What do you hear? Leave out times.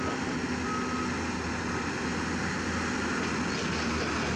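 Diesel flatbed truck driving through shallow water.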